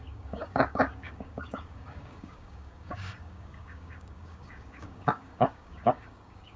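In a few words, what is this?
duck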